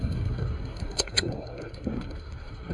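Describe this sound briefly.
Bicycle ride heard from a body-mounted camera: wind buffeting the microphone and tyre rumble on asphalt make a steady, gusty low noise.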